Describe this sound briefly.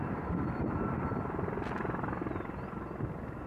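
Sikorsky CH-53G heavy transport helicopter flying in on landing approach: a steady rumble of its twin turbines with the even beat of the main rotor.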